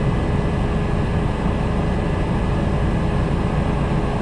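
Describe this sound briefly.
Helicopter in flight heard from inside the cabin: loud, steady rotor and engine noise, mostly a low rumble, with faint steady whines above it.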